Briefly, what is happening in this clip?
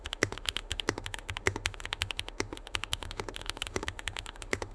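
Typing on a Think6.5 v2 gasket-mount mechanical keyboard with lubed, filmed Marshmallow switches on an FR4 plate and CMK Modo 2 keycaps: a continuous stream of keystrokes.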